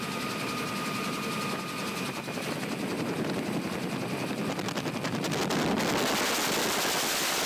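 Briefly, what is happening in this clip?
Helicopter in flight heard from inside the cabin: a steady rotor and engine drone with a fast beating rhythm and a steady high tone.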